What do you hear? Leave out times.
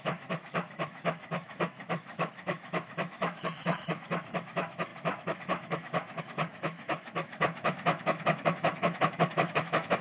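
Steam traction engine climbing a steep hill under load.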